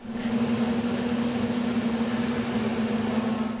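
Sewer-cleaning truck running its pump to flush the tunnel's drain lines at high pressure: a steady machine hum with one constant low tone, fading in within the first half second.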